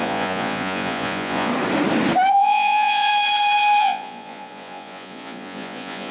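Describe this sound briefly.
Steam tank locomotive hauling carriages approaches and passes.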